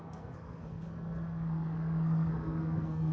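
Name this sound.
engine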